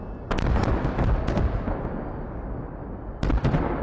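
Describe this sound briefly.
Fireworks salute going off in volleys.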